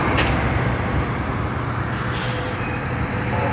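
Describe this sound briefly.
Road traffic passing on a street, a truck among it, recorded through a smartphone's built-in microphone.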